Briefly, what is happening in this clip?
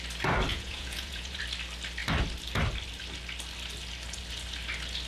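Thick pork belly sizzling steadily in a pan on low heat, with a dozen or so irregular sharp knocks of a knife on a wooden cutting board.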